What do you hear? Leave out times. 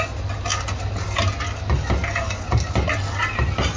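A metal ladle stirs thick milk in a stainless steel kadai, scraping and clinking against the pan at irregular moments.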